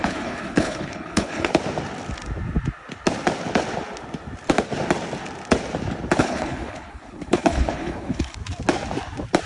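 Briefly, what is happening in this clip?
Aerial fireworks display.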